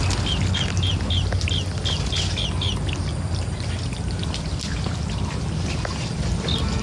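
A bird chirping in the background: a quick run of short, high notes, about four a second, for the first few seconds and a few more near the end, over a steady low rumble and faint trickling of water.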